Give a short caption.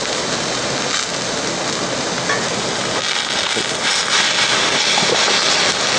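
Skipjack tuna fillet searing in a hot steel frying pan.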